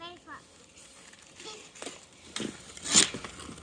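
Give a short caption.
Young children's voices chattering and calling out, high-pitched, with scattered sharp knocks of a hockey stick striking the ice.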